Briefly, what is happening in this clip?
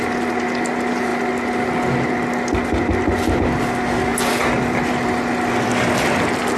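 Induction cooktop humming steadily under a pan of simmering chicken curry.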